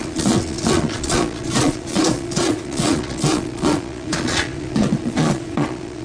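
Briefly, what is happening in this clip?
Kitchen knife chopping green onion on a plastic cutting board.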